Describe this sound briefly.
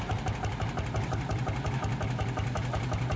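Lanz Bulldog tractor's single-cylinder hot-bulb two-stroke engine running at low revs with a steady, rapid, even beat as it drives slowly on steel wheels.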